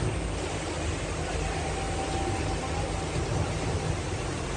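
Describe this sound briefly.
Steady low drone of a harbour ferry's engine under way, with a constant rushing noise of wind and water over it.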